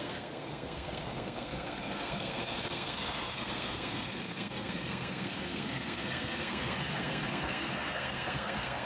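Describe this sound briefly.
Märklin H0 model trains running on the layout's track, a steady running noise with no clear breaks.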